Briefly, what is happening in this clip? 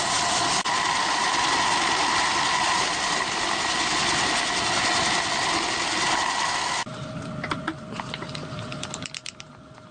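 Pillar drill running steadily with a whine, its bit cutting into a metal casting.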